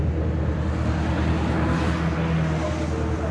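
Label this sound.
car engine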